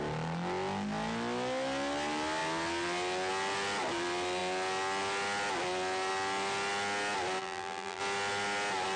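Honda CBR1000RR inline-four engine under load on a dyno, revs climbing steadily and then shifting up four times with a quickshifter, about a second and a half apart. Each shift is a brief dip in the revs as the quickshifter kills the ignition for the upshift, with no pause in the throttle.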